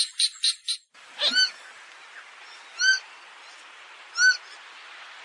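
Purple gallinule calling. A fast run of sharp clucking notes, about five a second, breaks off about a second in. After a short gap come single short arched call notes, each about a second and a half apart, over a faint hiss.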